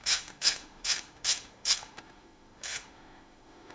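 A screwdriver backing out a screw from a steering-wheel paddle-shifter mount: a short scratchy rasp with each turn, about two or three a second, stopping about two seconds in, with one more near three seconds.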